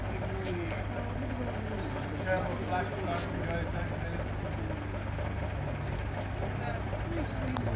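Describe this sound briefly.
A motor vehicle engine idling steadily, under the chatter of people talking, with a few brief clicks.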